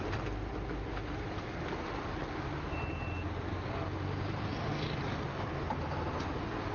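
A motor-vehicle or boat engine idling steadily with a low hum. A short, high, thin tone sounds briefly a little over two and a half seconds in.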